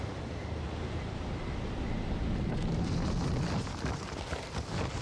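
Steady low rumble of a car interior, joined about three seconds in by paper burger wrappers rustling and crinkling, with many small crackles.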